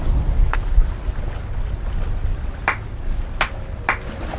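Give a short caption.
Sharp hand claps.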